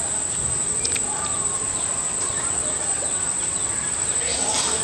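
Steady high-pitched insect drone with scattered bird chirps.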